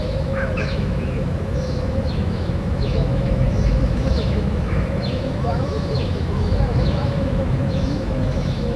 Ικονίου, Λυκούργου Θρακός και, Ξάνθη, Ελλάδα - Park Megas Alexandros/ Πάρκο Μέγας Αλέξανδρος- 09:30
Quiet ambience, birds singing, person passing by, light traffic.
Περιφέρεια Ανατολικής Μακεδονίας και Θράκης, Αποκεντρωμένη Διοίκηση Μακεδονίας - Θράκης, 12 May 2020